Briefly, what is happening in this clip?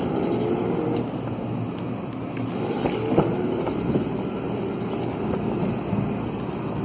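Homemade go-kart driven by two brushless hoverboard hub motors on e-bike controllers, moving slowly: a motor whine that rises and falls in pitch several times as the throttle and speed change, over a steady rolling noise.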